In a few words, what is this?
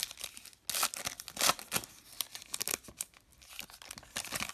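foil wrapper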